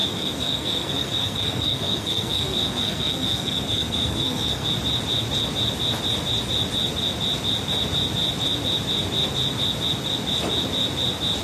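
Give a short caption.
Insect, most likely a cricket, chirping steadily: a fast, even trill of pulses at one high pitch.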